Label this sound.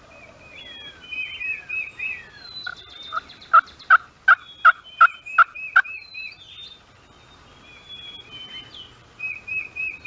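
turkey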